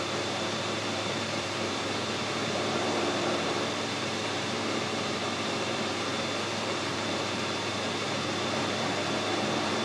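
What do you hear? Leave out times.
Metal lathe running slowly while a clamp-type knurling tool rolls a knurl onto a small turned bush.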